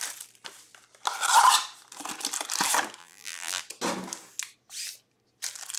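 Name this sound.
card packaging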